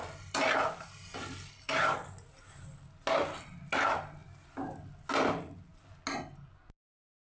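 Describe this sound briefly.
Steel spatula scraping and knocking against a metal kadai in about ten short strokes, stirring sugar and almonds into roasted moong dal paste.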